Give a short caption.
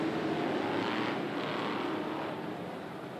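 Race car engines running at low speed under caution.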